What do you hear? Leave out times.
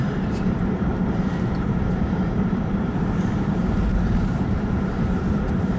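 Steady road and tyre noise with a low, constant hum inside the cabin of an electric car.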